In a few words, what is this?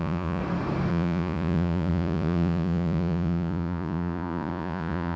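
engine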